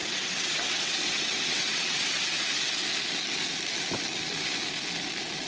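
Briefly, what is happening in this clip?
Shrimp sizzling in hot oil in a nonstick frying pan, a dense steady hiss, over the steady roar of the camp stove's burner.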